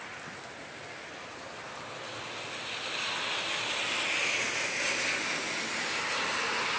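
Car tyres hissing through standing water on a flooded, rain-soaked road, swelling about two seconds in and then holding steady.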